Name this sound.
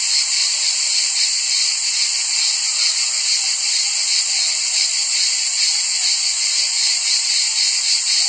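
insects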